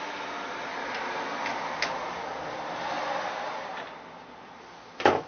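Drill press running steadily, then going quieter about four seconds in, with a couple of light ticks along the way. Near the end comes one sharp metallic clank, the loudest sound.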